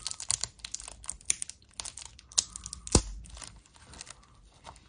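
Cellophane wrapper on a deck of playing cards crackling as it is slit with a knife blade and picked at with fingertips: a run of small, sharp crinkles, with one louder tap a little past halfway.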